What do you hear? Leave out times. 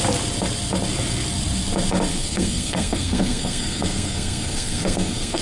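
Small motorized display turntable rotating.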